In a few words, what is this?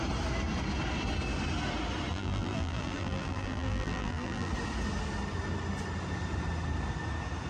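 light rail train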